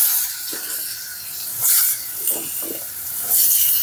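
Chopped round gourd (tinda) and potato pieces sizzling as they go into hot oil and roasted spices in a steel kadhai, with louder bursts of sizzle about two seconds in and near the end.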